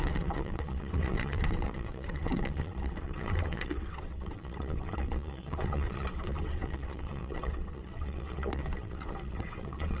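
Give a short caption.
Gusty wind buffeting the camera's microphone in an uneven low rumble, with choppy water splashing against the boat's hull.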